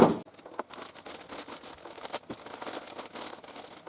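Plastic packaging rustling and crinkling as a table saw's mitre gauge is taken out and unwrapped, with irregular crackles for about three seconds. A single thump comes right at the start.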